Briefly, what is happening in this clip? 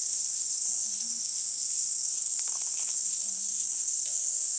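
Cicadas singing in a steady, high-pitched chorus.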